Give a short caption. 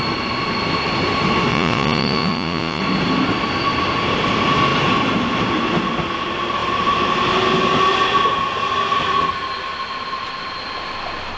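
Double-deck regional train, pushed by a class 147 electric locomotive, running past along the platform.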